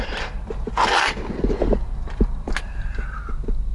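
Handling of a Toyota FJ Cruiser's rear-hinged access door: a short scrape about a second in, then a few light clicks.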